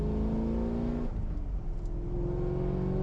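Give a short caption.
Modified 6.2-litre V8 of a 2023 Chevrolet Camaro SS with aftermarket exhaust, accelerating mildly through the gears of its six-speed manual, heard from inside the cabin.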